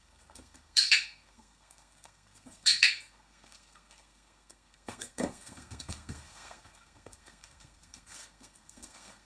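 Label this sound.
clicker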